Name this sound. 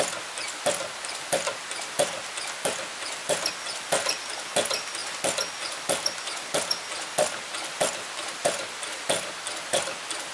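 flame-eater engine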